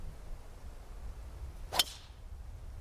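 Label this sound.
golf driver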